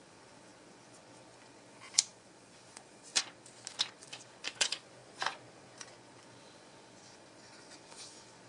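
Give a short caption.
Hard plastic clicks and snaps as an action camera's clear waterproof housing is handled, unlatched and the camera taken out of it, with scattered sharp clicks and a few louder snaps.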